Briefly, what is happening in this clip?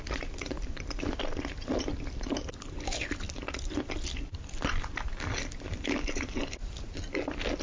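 Close-miked eating sounds: crunchy bites and chewing of sausages dipped in melted cheese and of cheese-covered toast.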